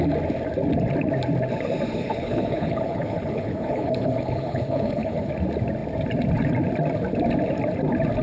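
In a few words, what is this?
scuba bubbles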